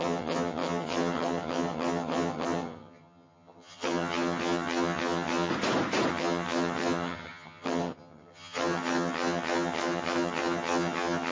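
Shipboard Mk 38 25 mm chain gun firing on automatic: three long bursts at about four rounds a second, with a single shot between the second and third.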